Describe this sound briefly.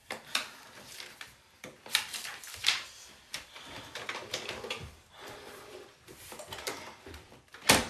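A run of knocks, thuds and clicks as a person handles a home printer and moves about.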